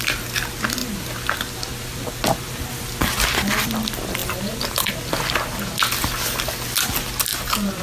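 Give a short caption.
A person chewing a mouthful of California burrito (flour tortilla filled with carne asada, fries, beans and cheese), faint, with scattered sharp mouth clicks.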